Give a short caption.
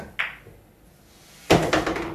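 Pool shot on a home table.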